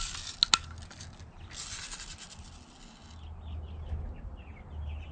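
A Daisy Buck 105 lever-action BB gun being handled and cocked: a rasping scrape with two sharp clicks about half a second in, then another scrape from about one and a half seconds in. Birds chirp faintly through the second half.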